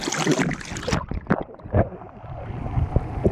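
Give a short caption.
Water sloshing and splashing as someone wades through shallow water, mixed with noise that runs high up the range.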